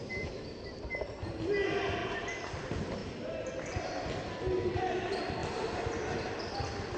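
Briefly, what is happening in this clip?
Basketball bouncing on the court during live play.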